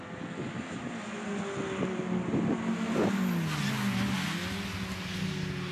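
Several small racing hatchbacks' four-cylinder engines running hard through a corner. One car passes close about three and a half seconds in, and its engine note dips and climbs again as it goes by.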